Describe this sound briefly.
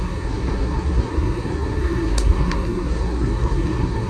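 Home furnace running in the background with a steady low rumble and hum.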